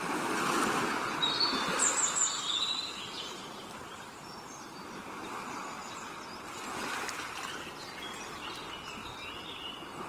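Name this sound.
birdsong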